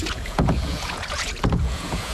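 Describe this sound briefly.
Kayak paddle strokes dipping and splashing in calm sea water, with water rushing along the hull and wind on the microphone.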